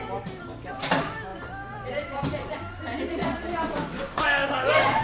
Rue du Stade, Piney, France - Le foyer au collège des Roises
Les sons du babyfoot, de la radio et de collégiens de Piney un vendredi matin.